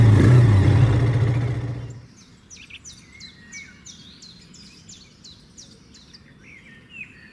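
A motorcycle engine runs with a steady low drone and drops away about one and a half seconds in. After that, birds chirp, a quick series of short high chirps that keeps going to the end.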